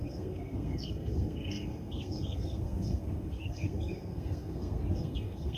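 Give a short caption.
Small birds chirping and calling in many short notes.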